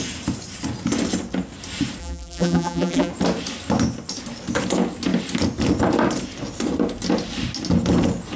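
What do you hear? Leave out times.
A 17-foot steel phonograph mainspring being wound by hand into its spring barrel: the steel strip scrapes, rubs and clicks against its own coils and the barrel in an irregular run of small metallic sounds.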